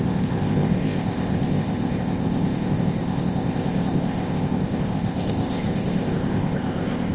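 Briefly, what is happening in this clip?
Steady drone of running machinery with a constant low hum.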